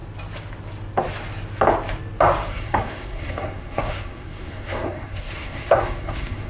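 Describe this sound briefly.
A hand kneading crumbly cookie dough in a glass bowl, working in freshly added flour: soft squishes and knocks against the glass at uneven intervals.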